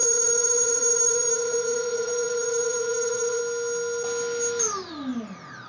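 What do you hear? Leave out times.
MAD Racer 2306-2400KV brushless motor, spinning with no propeller on a thrust stand, whining upward in pitch as its ESC ramps the throttle.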